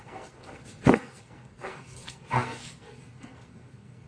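Dog barking during play: two short, loud barks about a second and a half apart, the first the loudest, with a softer bark between them.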